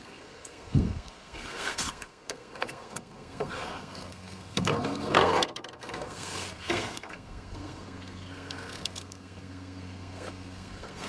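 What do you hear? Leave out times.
Handling noise as a largemouth bass is held up by the lip: scattered clicks, rustles and light water sounds.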